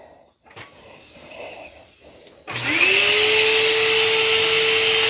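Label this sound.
vacuum cleaner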